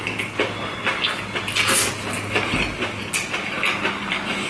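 A person chewing a mouthful of popcorn chicken wrap: faint, irregular crunches and wet mouth clicks, with one louder crunch about two seconds in.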